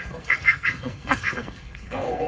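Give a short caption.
Waterfowl such as geese calling in several bouts of quick, short repeated notes.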